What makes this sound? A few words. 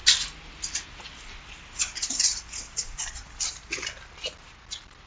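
footsteps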